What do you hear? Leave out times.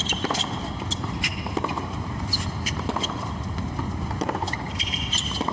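Tennis rally on a hard court: a serve and a string of sharp racket strikes and ball bounces, with brief sneaker squeaks, over a steady low rumble of wind on the microphone.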